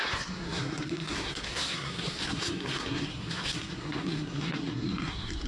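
Footsteps of a hiker hurrying along a dirt forest track, a brisk run of soft crunching steps.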